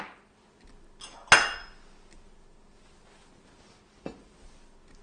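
A ceramic serving dish being handled on a countertop: a small click, then one sharp clink that rings briefly about a second in, and a faint knock near the end.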